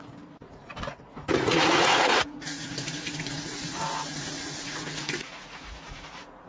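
A brief, loud rushing noise of about a second, followed by a tap running a steady stream of water over hands into a sink for about three seconds before it stops.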